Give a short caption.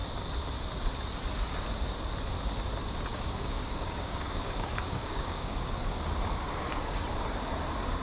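Street traffic noise heard from a moving bicycle, with wind rumbling on the microphone.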